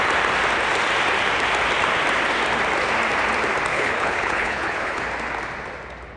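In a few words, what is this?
applause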